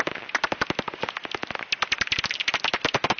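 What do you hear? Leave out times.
Japanese house bat (Pipistrellus abramus) calls.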